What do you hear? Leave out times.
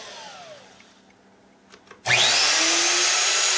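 Bosch 1617 router spindle spinning at about 25,000 RPM with a quarter-inch carbide upcut bit, milling RenShape in a homemade CNC router: a steady high whine with cutting noise.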